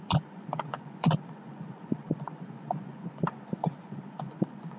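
Typing on a computer keyboard: irregular keystroke clicks, a few a second, with two louder ones in the first second and a half.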